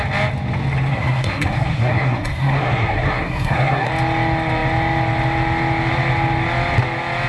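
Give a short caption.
Mitsubishi Eclipse race car's engine at full racing load, heard from inside the cabin. The engine climbs and falls in pitch.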